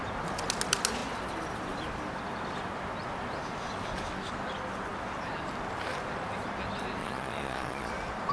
Soundscapes > Urban
20250312 JardinsMontbau traffic pigeons wind pleasant soft
Jardins, Montbau, pigeons, pleasant, soft, traffic, wind